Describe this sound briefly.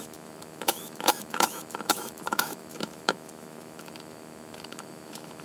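Clicks and light metallic clinks of small screws and a hand screwdriver as the plastic housings of two cordless impact drivers are unscrewed and handled.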